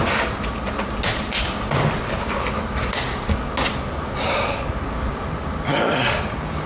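Scattered sharp slaps and knocks of hands and shoes striking concrete during parkour moves, with a brief rushing whoosh about five and a half seconds in.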